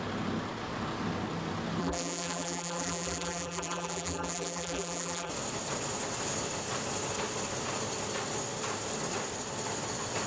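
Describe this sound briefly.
Old grain mill's belt-driven line shafts, pulleys and milling machinery running, a loud, steady clattering rattle.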